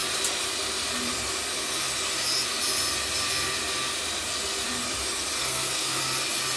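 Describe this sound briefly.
Automatic PCB V-cut depaneling machine running, its motor-driven circular blade spinning and cutting along a panel of circuit boards with a steady hiss, joined by a low hum that pulses on and off in repeating groups.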